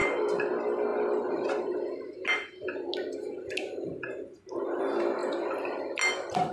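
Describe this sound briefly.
Hands washing dried Chinese yam slices and red dates in a stainless steel basin of water: sloshing and swishing, broken by sharp clicks of the pieces and fingers against the metal.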